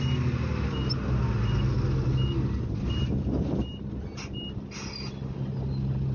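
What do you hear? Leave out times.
Dump truck's diesel engine running steadily under load as it backs through soft dirt and raises its bed to tip the load.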